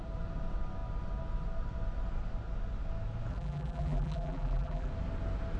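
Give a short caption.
Jeep in four-wheel drive driving through deep snow, heard from inside the cabin: a steady low engine and road rumble.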